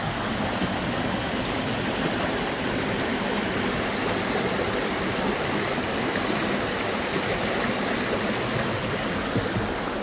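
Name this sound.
stream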